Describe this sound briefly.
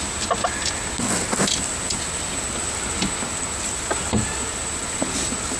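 Bantam chickens giving a few short, quiet clucks, with scattered light taps and scratching as they peck and move about on wood-shaving bedding.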